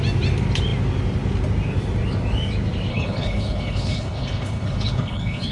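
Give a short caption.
Small birds chirping.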